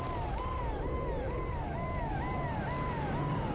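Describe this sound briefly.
Wind buffeting the microphone in a steady loud rumble, with the hiss of skis running over snow.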